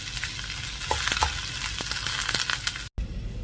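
A steel spoon stirring okra stir-fry in a hot kadai, clacking and scraping against the pan over a steady frying sizzle. The sound drops out for an instant about three seconds in, and a quieter sizzle goes on.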